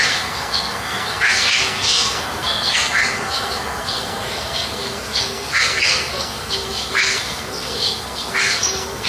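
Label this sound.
bird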